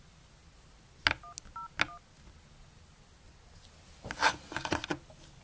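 Phone keypad dialing: three short two-tone beeps, whose tone pairs spell 1-0-1, the UK police non-emergency number, with taps on the handset. A few seconds later comes a cluster of clicks and rustling from the phone being handled.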